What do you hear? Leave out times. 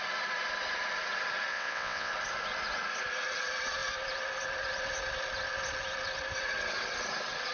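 Homemade table saw, its blade belt-driven by a reused water-pump motor, running with a steady high whine while wood strips are ripped through the blade.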